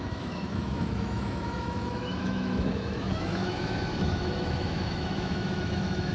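Refuse lorry's diesel engine running as the truck moves slowly past, its note rising about three seconds in and then holding steady. A single thump near the end.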